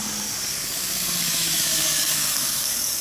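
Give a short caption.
KATO N-gauge model of an EF81 300 electric locomotive running past.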